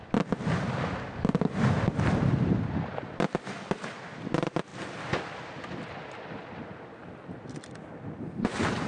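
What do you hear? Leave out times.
Aerial firework shells bursting: many sharp bangs in quick succession over a continuous noisy din of echoing reports.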